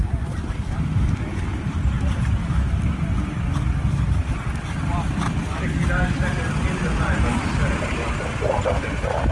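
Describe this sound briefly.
Outdoor background with a steady low rumble and faint distant voices.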